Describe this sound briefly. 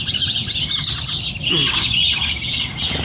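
A small caged songbird singing repeated high, rapid twittering phrases.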